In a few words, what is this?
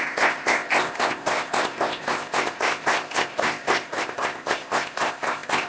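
hand clapping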